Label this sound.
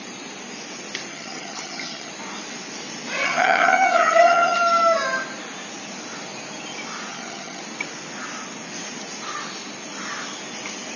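rooster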